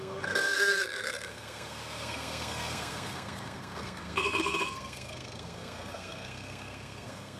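Vintage cars' engines running as the cars pull away, with two short, loud horn toots, about a second in and again about four and a half seconds in.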